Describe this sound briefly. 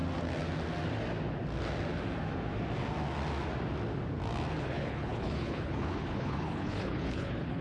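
Several racing quad ATVs running laps of a dirt track inside a large indoor arena: a loud, steady engine din.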